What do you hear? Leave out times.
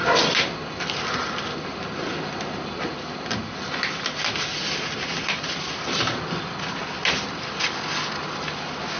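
Fingers pressing a self-adhesive LED strip onto a metal laser-cutter gantry: scattered light clicks, taps and rubbing.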